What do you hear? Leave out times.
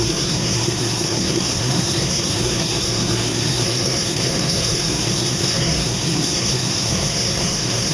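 Case IH combine running steadily: an even engine drone with a steady high hiss over it.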